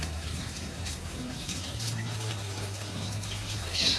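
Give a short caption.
Diesel poured from a metal can through a funnel into a 5-litre fuel measuring jar: a steady trickle and splash of liquid with fine drips throughout, over a low steady hum.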